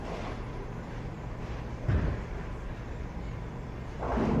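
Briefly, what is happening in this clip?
Bowling alley sounds: a steady low rumble of the lanes and ball return, broken by several sudden thuds and crashes of balls and pins.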